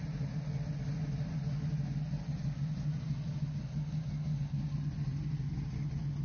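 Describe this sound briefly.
1972 Chevrolet Camaro Z28's radically cammed 350 V8, bored to 377, idling steadily.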